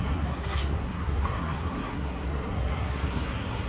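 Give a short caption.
Outdoor street ambience.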